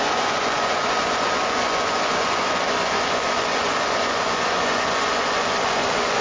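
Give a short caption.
Kubota ER470 combine harvester's diesel engine and threshing machinery running steadily under load while it cuts rice, a dense continuous mechanical noise with a faint steady whine on top.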